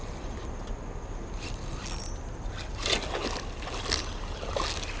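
Hooked bass splashing and thrashing at the water's surface while being reeled in, in several short splashes over the last few seconds.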